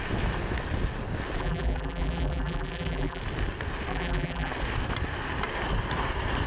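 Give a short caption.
Wind buffeting an action camera's microphone on a fast mountain-bike descent, a loud steady rush, with the Trek 4500's tyres crunching over a gravel road and the bike rattling in a steady run of small clicks.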